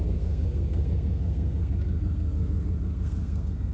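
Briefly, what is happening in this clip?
Chevrolet pickup truck's engine running at a steady low idle.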